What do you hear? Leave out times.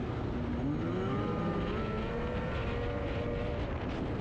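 Snowmobile engine running under the rider, its pitch rising and easing off again several times as the throttle is worked along the trail, over a steady rush of track and wind noise.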